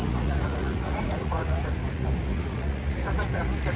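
Steady low rumble of outdoor background noise, with faint voices of a group talking over it.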